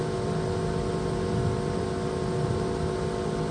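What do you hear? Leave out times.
Steady electrical hum made of several constant tones over a background hiss, with no distinct clicks or knocks.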